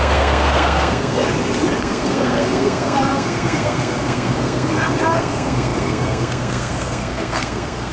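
Diesel truck engines idling with a low, steady drone, cut off suddenly about half a second in. Then quieter indoor store background with faint distant voices and a steady electrical hum.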